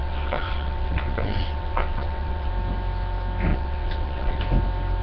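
Steady electrical hum, with a few faint clicks and rustles scattered through it.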